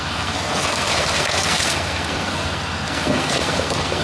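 Diesel excavator running steadily while it works a pile of demolition debris, with the crackling and snapping of broken lumber, loudest about one and a half seconds in and again near the end.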